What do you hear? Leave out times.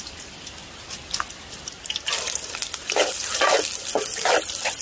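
Braised pork legs simmering in a pan of sauce, a steady bubbling hiss.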